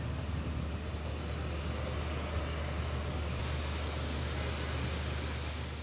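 Steady drone of turboprop aircraft engines running on the airport apron: a constant low hum under an even wash of noise.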